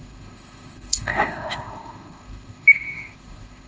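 A pause with little sound: a sharp click about a second in, followed by a faint rustle, then a short, high ringing ping just before three seconds.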